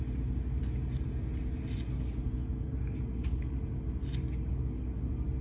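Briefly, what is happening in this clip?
Steady low hum, with scattered small clicks, scrapes and rustles from plastic-gloved hands and a knife trimming raw chicken.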